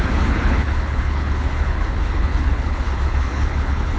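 BMW Z4's powered retractable hardtop folding down, its mechanism running steadily over a low rumble.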